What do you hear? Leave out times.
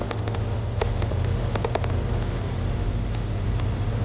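Motorcycle riding over a loose gravel road.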